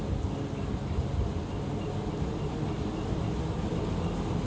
Máy Chai, Ngô Quyền, Hải Phòng, Vietnam - Départ Ferry Hai Phong Mai 1999
Dans la foule
Mic Sony stéréo + Minidisc Walkman